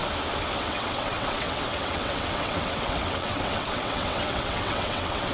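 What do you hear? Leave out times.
Steady rain falling during a thunderstorm, an even hiss with scattered close raindrops ticking.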